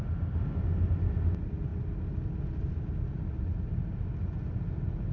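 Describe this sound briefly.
Steady low rumble of engine and tyre noise inside a vehicle's cabin while it drives along a highway.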